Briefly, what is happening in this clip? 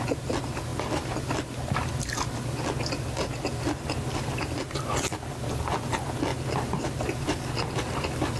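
Close-miked eating of jjajangmyeon, black-bean-sauce noodles.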